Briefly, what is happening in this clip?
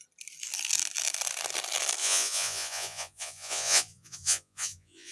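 Utility knife slicing through artificial turf backing. A few faint scrapes come first.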